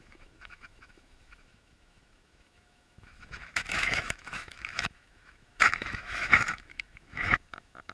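Snowboard sliding and scraping over packed snow in two long rough bursts, the first about three seconds in and the second about five and a half seconds in, with faint scuffs before them.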